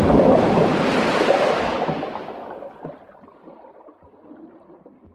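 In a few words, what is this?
wave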